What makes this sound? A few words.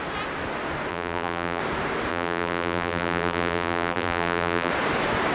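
ocean waves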